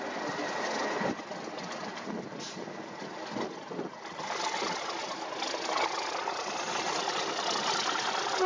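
Class 37 diesel locomotive's English Electric V12 engine running as the locomotive rolls slowly past, with a steady high whistle over the first second or so.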